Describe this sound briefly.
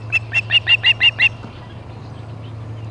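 Osprey calling in two series of rapid, high, whistled chirps.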